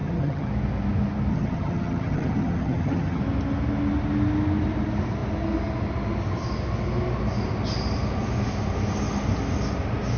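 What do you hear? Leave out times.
MTR M-Train heard from inside a passenger car, running with a steady rumble and hum.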